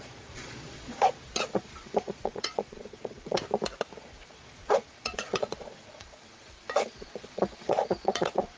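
A metal spoon clinking and scraping against the side of a metal cooking pot as it stirs chopped vegetables, in irregular clusters of sharp knocks.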